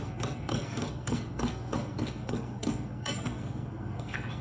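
Wire whisk stirring dry flour mixture in a ceramic bowl, its wires ticking lightly and irregularly against the bowl about two or three times a second, with a soft rubbing through the flour.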